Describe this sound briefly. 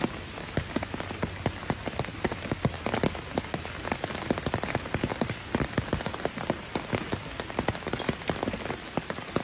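Steady rain falling, an even hiss with many irregular sharp close drop hits.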